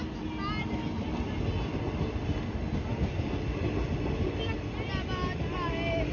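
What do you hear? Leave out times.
Passenger train hauled by a WAG-9 electric locomotive passing at close range.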